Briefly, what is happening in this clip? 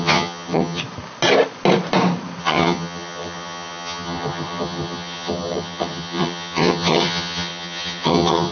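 Metal spatula scraping and clacking against a wide steel pan in quick, irregular strokes, over a steady sizzle of chopped meat frying.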